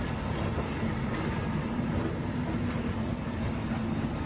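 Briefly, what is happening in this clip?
Passenger train of InterCity coaches hauled by a MÁV class 431 (V43) electric locomotive rolling past at close range, a steady rumble with wheels clattering over the rail joints.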